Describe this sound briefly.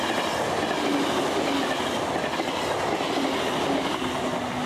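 JR Kyushu 813 series electric train running past: a steady rush of wheels on rail. After a cut, a quieter stretch builds as the train draws in. It closes with repeated wheel clicks over rail joints and a whine falling in pitch.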